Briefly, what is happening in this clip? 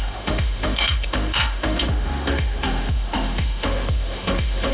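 Butter melting and sizzling in a metal pan over hot coals, with a metal spoon scraping and tapping against the pan in many short clicks.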